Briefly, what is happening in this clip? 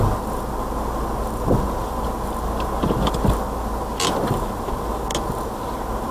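Car wash machinery humming steadily with a faint steady tone, broken by a series of knocks and clicks.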